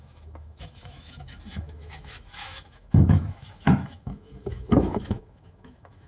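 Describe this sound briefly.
Hands working a thin bentwood box, feeding a lacing strip through a slot in its overlapping seam: soft rubbing and scraping of wood on wood, broken by scattered sharp knocks and taps.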